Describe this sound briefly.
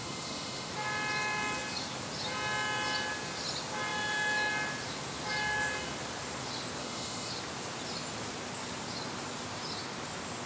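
Outdoor woodland ambience.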